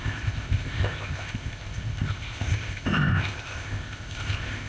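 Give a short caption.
Water sloshing and lapping against a plastic sit-on-top fishing kayak as it is paddled across choppy water, with wind rumble on the microphone.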